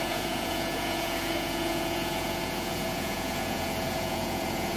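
Kubota combine harvester's diesel engine running steadily under load as its rubber tracks churn in deep mud, unable to climb the steep bank.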